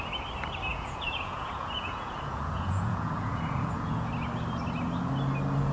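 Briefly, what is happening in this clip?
Northern flickers calling during their courtship dance, a run of short, quick notes over a steady rumbling background.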